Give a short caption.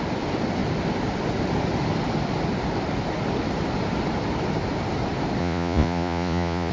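Shallow river rushing steadily over rocks and riffles.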